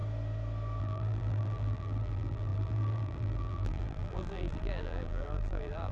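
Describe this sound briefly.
Hamm HD12 tandem vibratory roller's diesel engine running steadily with a deep hum as it compacts rubble.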